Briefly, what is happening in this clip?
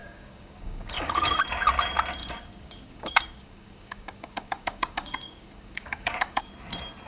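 Blue budgerigar chirping and warbling at close range, with a small cage bell jingling in quick runs of strikes several times as the bird rings it.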